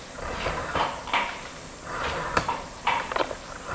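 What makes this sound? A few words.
sewer camera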